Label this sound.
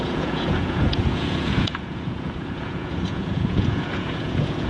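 wind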